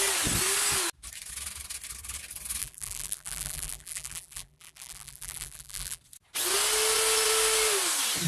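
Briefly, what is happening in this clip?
Electric drill spinning a wire wheel brush against a small steel part clamped in a bench vise, wire-brushing off rust. The motor's pitch dips under load. After a stretch of quieter clicks and handling, the drill runs in four short bursts, each winding down as the trigger is let go.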